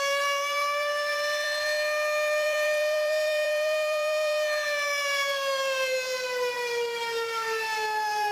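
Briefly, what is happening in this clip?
STH-10 outdoor warning siren sounding a fire alert with one loud, steady tone that slowly wails.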